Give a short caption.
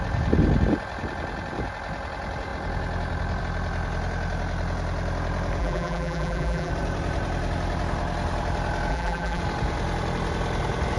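Bobcat 5600 Toolcat's diesel engine idling steadily.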